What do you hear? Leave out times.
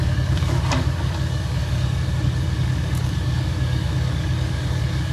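Mini excavator's engine running steadily while it works at a tree and its roots.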